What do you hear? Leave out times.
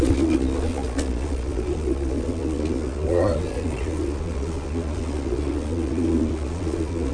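Racing pigeons cooing continuously in the loft, many overlapping low warbling coos, over a steady low hum.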